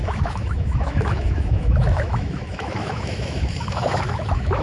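Small wavelets of shallow bay water lapping and trickling at the shoreline, with many small splashy crackles over a low, uneven rumble.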